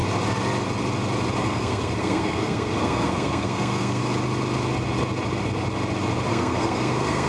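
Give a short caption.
Dirt modified race car's V8 engine at racing speed, heard from inside the cockpit. Its pitch climbs on the straights and drops back as the throttle is lifted for the turns, several times over.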